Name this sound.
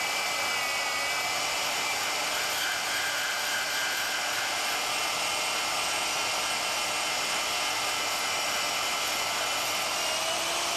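bandsaw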